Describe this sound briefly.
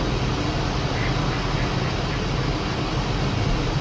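Steady outdoor background noise with a faint low hum underneath, unchanging throughout, with no distinct events.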